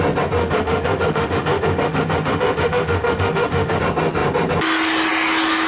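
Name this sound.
hand sanding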